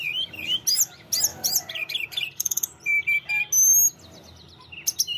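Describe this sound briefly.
Caged male tledekan gunung (hill blue flycatcher) singing hard: a fast, almost continuous string of high, clear whistled notes and quick trills.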